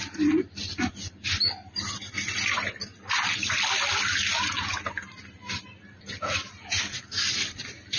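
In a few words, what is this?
tap water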